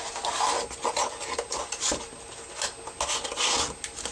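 Small cardboard box being closed by hand, a foam insert pushed down inside it: uneven cardboard rubbing and scraping with a few sharp clicks.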